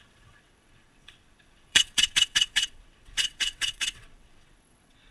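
Elite Force 1911 Tac airsoft pistol firing two rapid strings of about five shots each, with a short pause between the strings.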